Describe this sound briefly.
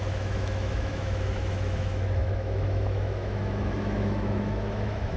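Off-road 4x4's engine running steadily at low crawling speed, its pitch shifting a little with the throttle.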